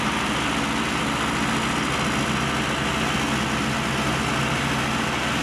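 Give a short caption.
Tractor diesel engines running steadily under load as they pull rotary tillers through a flooded rice paddy.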